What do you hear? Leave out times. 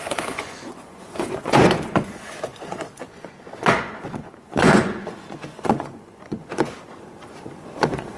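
Plastic push-pin clips of a Ford Explorer door trim panel snapping loose one after another as the panel is pried away from the door. About half a dozen sharp pops are spread out, with the plastic panel rustling and knocking between them.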